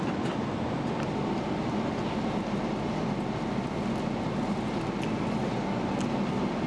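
Steady roar of an airliner cabin in cruise flight: jet engine and airflow noise, with a few faint clicks.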